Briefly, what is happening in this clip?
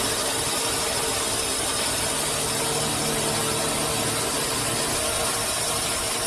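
Steady hiss with a thin high-pitched whine running over it, unchanging and without any bangs or impacts.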